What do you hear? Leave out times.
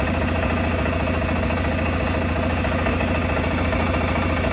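CFMOTO 600 Touring ATV engine idling steadily, with no change in speed.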